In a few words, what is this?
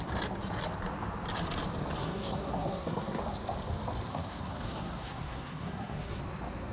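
aluminium foil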